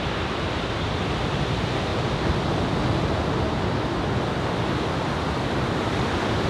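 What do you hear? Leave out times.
Ocean surf from chest-high typhoon swell.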